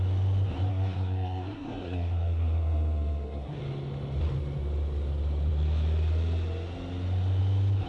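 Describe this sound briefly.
BMW K1100LT's inline four-cylinder engine running under way, its pitch rising and falling several times as the rider opens and closes the throttle through the curves.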